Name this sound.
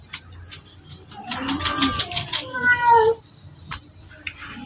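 cat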